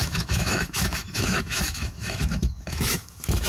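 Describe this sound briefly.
Hands rubbing and pressing on a carpet-covered plastic footwell trim panel while pushing its fasteners home: irregular scraping and rustling with small knocks.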